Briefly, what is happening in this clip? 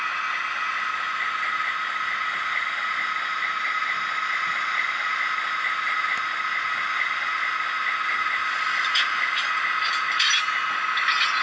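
Diesel locomotive engine sound from the LokSound v4 DCC sound decoder of an HO-scale SD45T-2 model, playing steadily through the model's small speaker.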